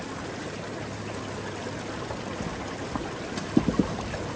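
Steady rushing of a mountain river, with a few short knocks about three and a half seconds in.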